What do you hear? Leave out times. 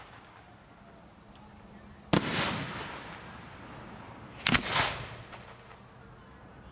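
Aerial fireworks bursting.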